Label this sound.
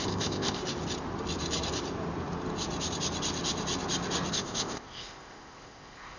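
grater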